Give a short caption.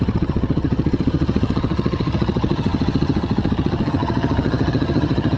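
KTM 690 Duke's single-cylinder engine idling steadily through an Akrapovic slip-on exhaust with the catalytic converter bypassed, a loud, even stream of firing pulses.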